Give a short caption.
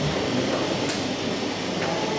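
Steady room noise of an aquarium hall, the even rush of water and aeration running through the tanks, with a few light clicks scattered through it.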